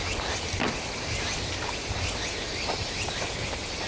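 Steady outdoor background with a low rumble, broken by one sharp click about a second in and a few faint ticks.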